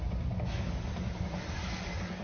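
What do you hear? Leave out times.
The Mirage volcano show erupting: a loud, continuous low rumble with a hiss of noise over it, from its fire effects and show sound.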